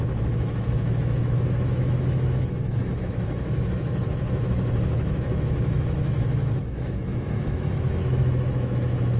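A heavy truck's engine runs steadily under way, a deep drone whose note and loudness dip briefly twice, about two and a half and six and a half seconds in.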